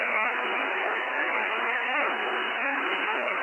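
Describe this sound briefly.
Shortwave receiver static from a FUNcube Dongle Pro Plus software-defined radio in upper-sideband mode, tuned to a quiet stretch of the 17-metre amateur band. It is a steady hiss with no signal, cut off sharply above and below by the 200–3000 Hz sideband filter, which gives it a thin, telephone-like tone.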